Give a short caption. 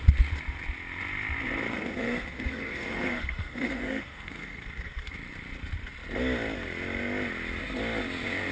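Off-road motorcycle engine revving up and falling back over and over as the rider accelerates and shuts off between turns on a tight woods trail, with a rumble of wind and terrain and a few sharp knocks from bumps.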